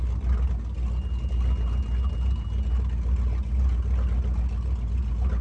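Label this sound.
powerboat engine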